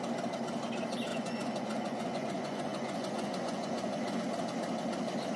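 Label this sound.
diesel locomotive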